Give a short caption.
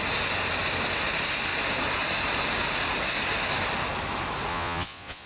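Ground fountain firework spraying sparks with a steady rushing hiss.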